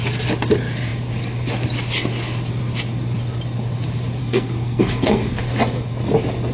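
Comic books being handled and set down on a counter: scattered soft rustles and light taps, over a steady low hum.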